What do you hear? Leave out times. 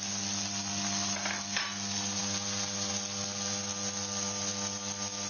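Solid-state Tesla coil in continuous-wave mode, its arcs buzzing steadily at the 100 Hz ripple of the unfiltered full-wave-rectified mains feeding it.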